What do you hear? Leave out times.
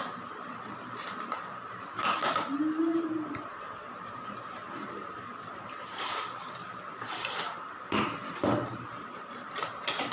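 Handling noise of unboxing a selfie stick tripod: a cardboard box and its paper wrapping rustling, with scattered sharp clicks and knocks of the plastic stick and phone clamp being handled and unfolded.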